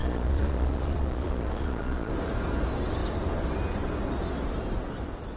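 Outdoor ambience: a steady low rumble with faint, short bird chirps scattered through it, fading out near the end.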